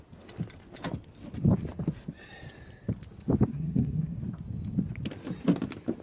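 Irregular knocks and clatter of gear being handled on a small boat, with a short whirring tone about two and a half seconds in.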